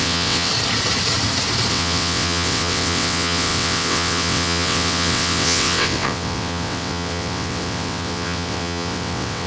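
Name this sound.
cooking pot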